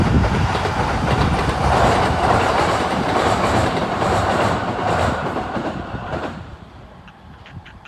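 Tobu 20400 series electric commuter train running past on the rails, its wheel and running noise loud at first, then dropping away sharply about six seconds in as it moves off.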